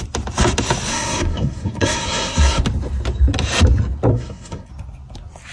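Pets Imperial wooden chicken coop being shut up: wood rubbing and scraping as its door is handled, with a few sharp knocks, the clearest about half a second in and about three and a half seconds in.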